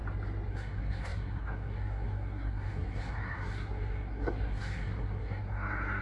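Steady low hum under background noise, with a few faint clicks and two short distant calls about two and a half and five and a half seconds in.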